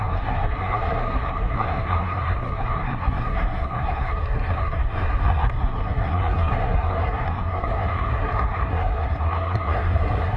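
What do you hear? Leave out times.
Wind rushing over a bicycle-mounted camera's microphone, mixed with road and traffic noise, as the bike rides at speed.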